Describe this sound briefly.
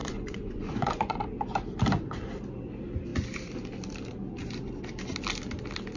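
A pack of soccer trading cards being opened and handled by hand.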